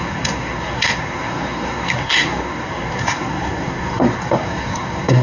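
Hard plastic clicks and knocks from a bird-deterrent unit being handled by hand while its power plug is pushed in: about nine short, sharp clicks, the loudest about two seconds in.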